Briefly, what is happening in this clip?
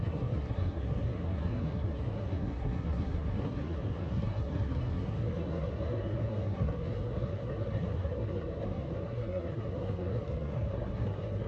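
Bajaj Dominar 400's single-cylinder engine running hard at highway speed, its pitch creeping slowly upward as the bike gathers speed, with heavy wind buffeting the microphone.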